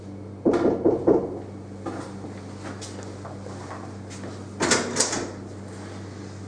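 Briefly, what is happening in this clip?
A few short clatters and knocks from the handle and lock of a wooden front door being worked and opened, in three brief clusters, over a steady low hum.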